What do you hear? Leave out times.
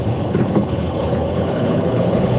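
Car driving on a wet road: a steady rumble of engine and tyres, easing slightly as the car slows.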